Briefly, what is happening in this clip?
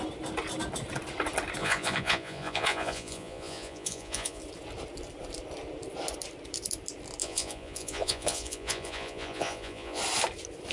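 Small screws, servo parts and hex drivers being handled on a wooden workbench, with scattered light clicks and rattles.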